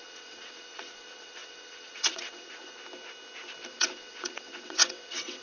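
Soldering on a perfboard: light clicks and taps of the soldering iron tip and wire against the board and its pins, a few sharper clicks in the second half, over a faint steady hum.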